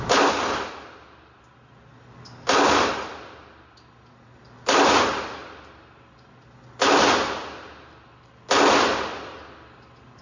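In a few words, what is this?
gunshot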